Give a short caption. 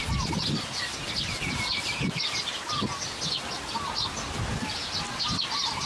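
Short bird calls repeating over quiet outdoor ambience.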